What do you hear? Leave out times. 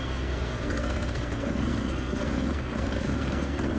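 Two-stroke Husqvarna dirt bike engine running under riding, its revs rising and falling again and again as the throttle is opened and rolled off.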